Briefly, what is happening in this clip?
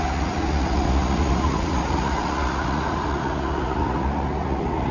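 Steady rumble and rushing noise of an indoor water ride moving through a dark exhibit tunnel.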